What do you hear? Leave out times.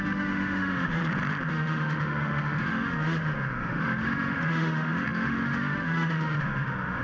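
Trail motorcycle engine running as the bike rides a dirt track.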